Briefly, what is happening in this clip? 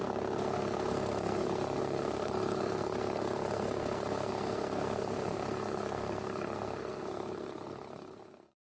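Predator 420cc single-cylinder engine driving a Mud-Skipper surface-drive mud motor, running steadily with the boat under way.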